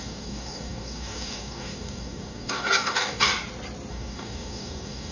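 Metal spatula scraping and clinking against a cast-iron skillet as a searing patty is flipped, a short cluster of scrapes about halfway through. Under it, a steady low sizzle of the cakes frying in oil.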